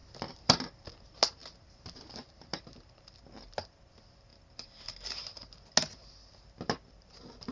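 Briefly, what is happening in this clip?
Plastic wrapping crinkling and tearing as a box of trading cards is unwrapped and opened.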